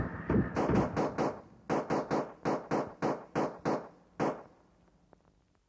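A rapid run of sharp percussive hits, about four to five a second, ends a track about four and a half seconds in. It then dies away to faint tape hiss with a few small clicks.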